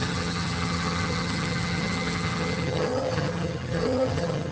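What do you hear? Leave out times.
McLaren 720S twin-turbo V8 running loud through a freshly fitted Capristo decat straight-pipe exhaust, idling just after a cold start.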